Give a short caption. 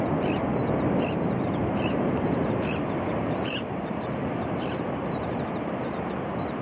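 Ocean surf breaking steadily on the beach, with a flock of seabirds calling in runs of short, high, rapidly repeated notes that come and go.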